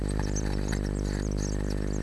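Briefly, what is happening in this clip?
Rapid high cheeping, typical of young Eurasian blue tit nestlings begging, over a louder steady low hum.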